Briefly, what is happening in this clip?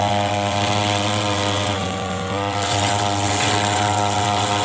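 Backpack brush cutter's petrol engine running at high speed as the blade cuts grass, a steady high drone whose pitch dips briefly a few times as the blade takes a load of grass.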